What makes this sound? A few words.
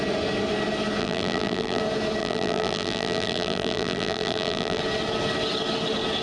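jet engine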